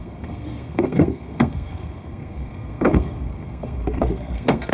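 A car door being handled and opened: a few sharp clicks and knocks from the handle and latch, spread a second or two apart, with the last pair near the end.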